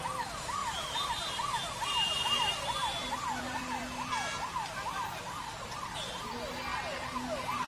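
A siren wailing rapidly up and down, about three cycles a second, over busy street traffic, with a couple of held vehicle-horn blasts. The sound cuts off suddenly near the end.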